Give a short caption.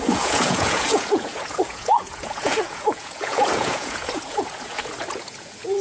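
Water splashing and sloshing in irregular bursts, with short plops and trickles.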